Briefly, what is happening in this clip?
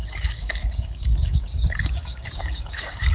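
Footsteps squelching and sloshing through shallow muddy water, with irregular splashes as feet are pulled from the mud.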